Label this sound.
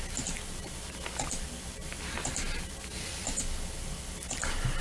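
computer mouse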